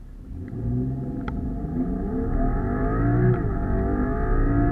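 BMW 335i F30's turbocharged inline-six with an M Performance Akrapovič exhaust, heard from inside the cabin, pulling away and accelerating hard. The engine note climbs steadily in pitch and loudness and drops back at each of two upshifts.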